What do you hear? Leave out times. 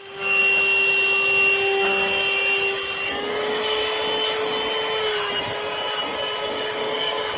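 A 12-volt handheld car vacuum cleaner (RNG Eko Green, 106 W, wet/dry) runs with a long crevice nozzle, its motor giving a steady whine. The pitch shifts slightly a few times as the nozzle is worked into the gaps between the car seats.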